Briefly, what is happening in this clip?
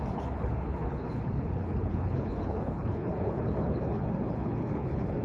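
Low, steady rumble of a distant approaching airliner.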